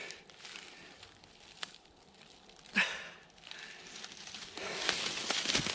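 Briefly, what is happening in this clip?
Dry fallen leaves crunching and rustling as a person moves and kneels in them.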